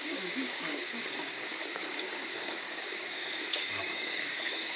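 Steady background chorus of frogs and insects, an even high-pitched drone with no pauses.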